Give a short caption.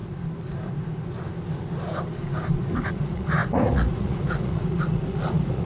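Permanent marker drawing lines on a cardboard template: a string of short marker strokes.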